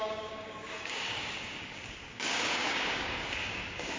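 A single loud, sharp impact about two and a half seconds in, dying away with the echo of a large hall, after faint voices in the first second.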